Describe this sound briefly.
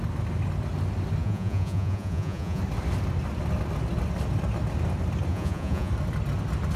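Classic car's engine running as it creeps along at low speed, heard from inside the cabin: a loud, deep, steadily pulsing rumble.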